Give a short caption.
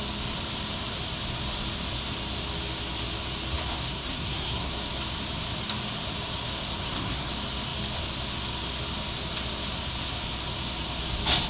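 Mack MR cab-over garbage truck's diesel engine revving up and down under the McNeilus rear loader's packer hydraulics while the blade cycles the hopper load into the body.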